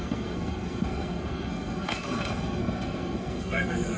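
Stunt scooter wheels rolling on concrete with a steady low rumble, a light knock about a second in, then a sharp smack about two seconds in as the scooter lands a jump.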